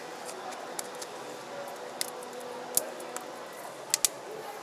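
Small sharp clicks and taps of a screwdriver and small tools against a smartphone's plastic housing during reassembly. They come at irregular spacing, about seven or eight in all, with two close together about four seconds in, over a faint steady hum.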